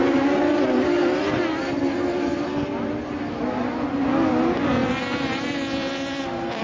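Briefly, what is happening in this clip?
Several autocross buggy engines racing at high revs together, their pitches rising and falling through gear changes as the pack passes.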